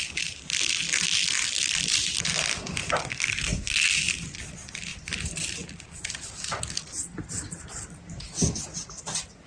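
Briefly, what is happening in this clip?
Hands rubbing salt over the scales of a scored grass carp on a wooden board.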